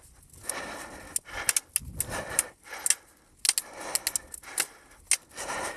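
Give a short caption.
Mountain bike rattling and clicking as it rolls over a rough, leaf-covered dirt trail: quick irregular clatters and jangles from the bike, over the rustle of tyres on leaves and dirt.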